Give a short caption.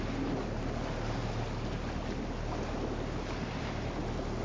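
A boat motor running steadily under way, with water rushing past the hull and wind buffeting the microphone.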